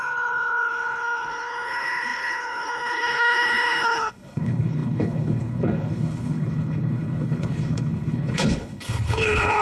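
A domestic cat's single long, steady yowl of about four to five seconds, rising a little as it starts and dipping as it ends. Then a low background with a few clicks.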